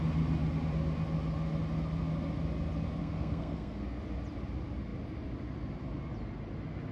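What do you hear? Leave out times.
Heavy bus engines and road traffic.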